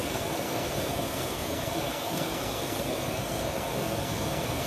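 Steady roar of a commercial gas wok burner heating a wok of simmering sauce. Near the end, a short metallic clink of the steel ladle against the wok.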